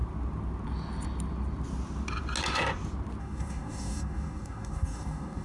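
Small scissors and a metal crochet hook being handled on a desk: a short clicking clatter about two and a half seconds in, then a single soft tick, over a faint low hum.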